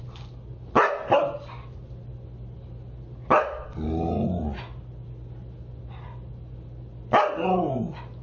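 A Siberian husky barking in play. Two quick barks come about half a second in, then another bark runs into a drawn-out, lower-pitched call of about a second just before the middle, and a last bark comes near the end.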